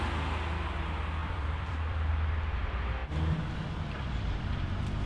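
Road traffic passing close by: a steady rush of tyre noise over a low engine rumble. It starts abruptly and cuts off just as abruptly near the end.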